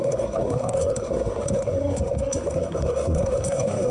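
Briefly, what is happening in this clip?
Longboard wheels rolling over asphalt.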